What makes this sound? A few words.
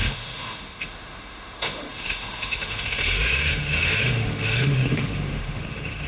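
truck engine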